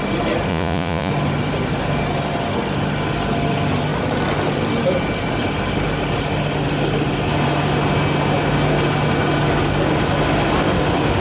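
TGV Duplex high-speed train rolling slowly into the station, its running noise growing gradually louder in the second half over a steady low hum.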